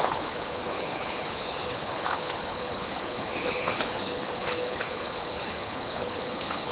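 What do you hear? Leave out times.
A faint, steady, high-pitched chorus of insects, unbroken throughout, with a few soft ticks scattered through it.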